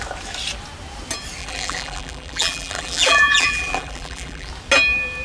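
Metal ladle stirring in an aluminium kadai, scraping and knocking against the pan, with two ringing metallic clanks, one past the middle and one near the end.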